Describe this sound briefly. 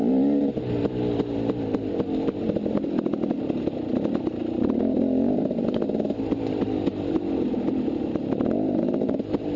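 Dirt bike engine running hard along a rough trail, the revs rising and falling again and again with the throttle. Short knocks and rattles from the bike over bumps run throughout.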